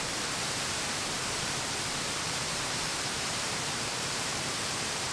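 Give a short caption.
Steady rushing of water from a nearby stream and waterfall.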